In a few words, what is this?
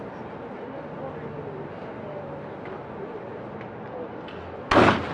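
shotgun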